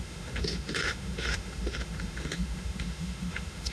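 A person chewing food with the mouth closed, faint, with scattered soft wet mouth clicks.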